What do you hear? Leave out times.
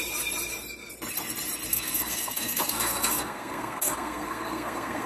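A metal wire whisk scraping and clinking around a small stainless steel saucepan, stirring sugar and water together on the burner.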